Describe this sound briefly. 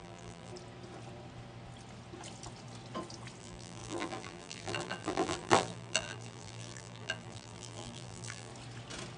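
Parts washer running: solvent pouring from the flexible nozzle and splashing over a brake drum and hub, over a steady low pump hum. Scrubbing and clinks of metal parts being handled in the tray.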